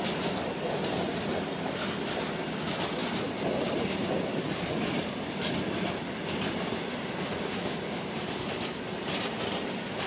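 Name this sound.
freight train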